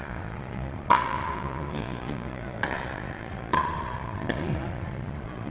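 Pickleball paddles striking a hard plastic pickleball during a rally: four sharp, ringing pops spaced irregularly about a second apart, echoing in a large hall.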